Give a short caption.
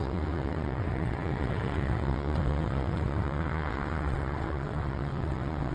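Electric commuter train running past.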